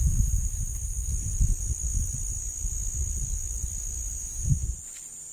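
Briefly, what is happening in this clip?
Steady high-pitched chorus of trilling insects.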